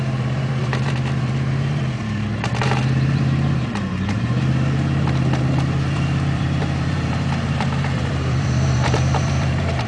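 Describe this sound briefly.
Vehicle winch pulling a Jeep Grand Cherokee through deep mud, its motor running with a steady drone.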